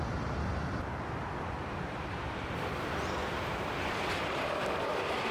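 Steady city traffic ambience: an even, dull rumble that grows a little louder near the end.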